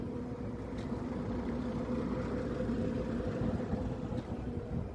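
A truck's engine idling steadily, a constant low hum with an even pitch.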